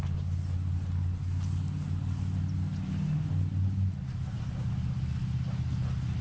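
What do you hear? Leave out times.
Steady low rumble.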